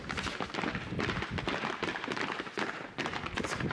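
Many footsteps of a group walking together on paving: a dense, irregular clatter of sharp steps, with football cleats clacking on the hard ground.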